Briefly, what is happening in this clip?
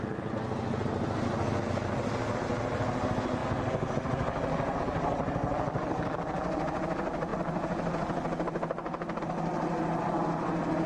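Bell 206 JetRanger helicopter, its turbine engine and two-blade main rotor running at flight power, heard from the ground as it hovers and flies overhead with a long-line load. The sound sweeps and swirls as the aircraft moves overhead.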